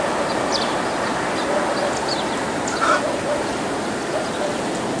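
Small birds chirping in short, scattered notes over a steady outdoor hiss, with one slightly louder, lower call about three seconds in.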